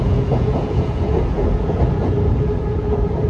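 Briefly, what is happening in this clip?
Electric elevated metro train running on the viaduct.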